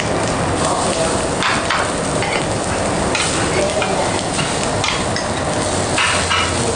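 Pork pieces sizzling steadily on a perforated stainless-steel Korean BBQ grill plate over charcoal. Metal tongs click against the plate a few times as the meat is turned.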